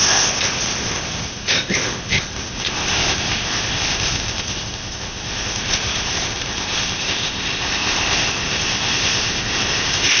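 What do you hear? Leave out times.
A large pile of burning matchsticks hissing steadily.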